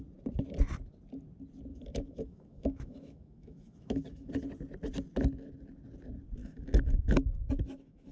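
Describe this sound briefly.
Hands working the plastic line spool and cap of a Greenworks 40V string trimmer head to feed out more trimmer line. The sound is an irregular run of clicks, rattles and scrapes over rubbing handling noise.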